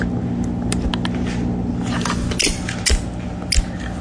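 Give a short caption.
Puppy chewing on a chew toy: irregular clicks and crunches of teeth on the toy, a few louder than the rest, over a steady low hum.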